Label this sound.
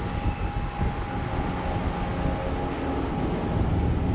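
machinery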